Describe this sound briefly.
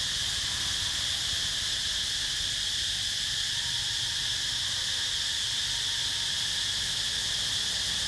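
A chorus of insects in the trees, giving a steady, unbroken high-pitched buzz, over a low background rumble.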